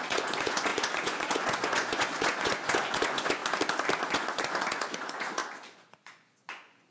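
A room of people applauding, many hands clapping fast and evenly. The applause dies away about five and a half seconds in, leaving a couple of last single claps.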